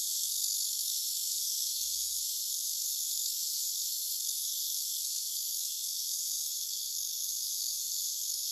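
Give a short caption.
Male cicadas singing: one steady, unbroken high-pitched buzz.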